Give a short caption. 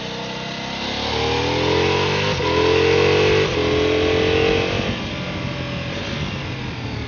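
Ducati Multistrada V4 RS's V4 engine accelerating hard, its pitch climbing through a gear change and holding high and loud.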